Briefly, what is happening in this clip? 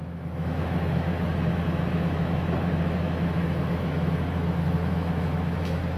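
Migweld 350SEF MIG welding machine switched on and idling with a steady low hum.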